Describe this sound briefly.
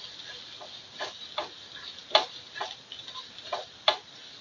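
Plastic spatula stirring and scraping cumin and fennel seeds as they sauté in a little oil in a pan, making soft, irregular clicks and taps.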